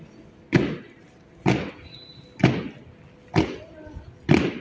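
Honor guard soldiers marching in slow ceremonial step, their boots stamping in unison on stone paving. Five sharp stamps come about once a second, each with a brief echo.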